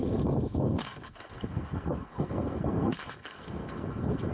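AK-74 rifles firing single 5.45 mm shots on a firing line: two loud, sharp cracks about two seconds apart, with fainter shots from other rifles among them.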